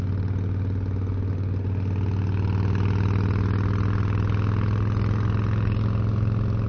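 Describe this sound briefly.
Motorcycle engine running steadily at road speed.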